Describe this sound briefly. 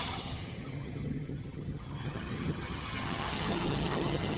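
Small sea waves breaking and washing up the beach, two foamy washes hissing in turn.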